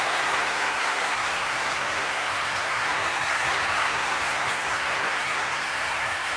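Concert audience applauding steadily, a dense even clapping that follows the concerto's final chord.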